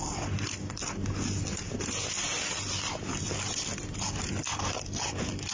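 Freezer frost crunching and crackling: many quick crisp crunches, with a hissing scrape about two and a half seconds in, over a low steady hum.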